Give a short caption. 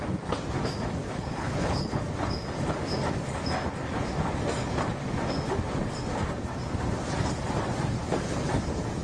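Steam locomotive rolling down a gradient, heard from the footplate: a steady rumble of the running gear with the clatter of wheels over rail joints.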